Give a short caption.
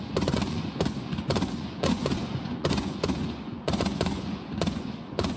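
Fireworks display: a rapid, continuous string of bangs and crackles from bursting shells.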